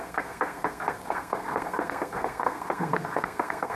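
One person clapping his hands in a quick, even run of sharp claps, about six a second.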